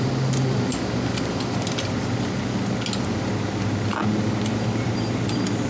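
Light metallic clicks and ticks of rear drum-brake hardware on a 2001 Toyota Corolla being handled as a brake shoe and star adjuster are fitted by hand, with one sharper click about four seconds in, over a faint steady low hum.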